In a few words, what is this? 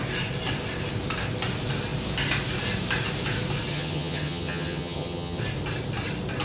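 sizzling sauce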